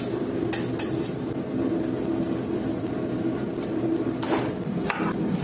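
Metal hanging chains clinking and rattling several times as a whole raw lamb carcass is hung up, over a steady low hum.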